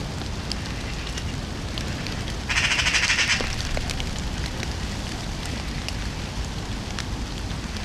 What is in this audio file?
Soundscapes > Nature
Magpies in the Rain
Eurasian magpies calling in the rain recorded in a suburban setting. There are gusts of wind and, occasionally, these cause some wind noise across the mics. Recorded with a Zoom H1essential and Earsight microphones in ORTF arrangement.